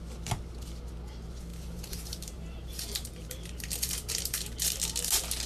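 Trading cards being handled and flipped through: a run of quick flicks and rustles, busier in the second half, with a sharp click about half a second in and a louder snap near the end.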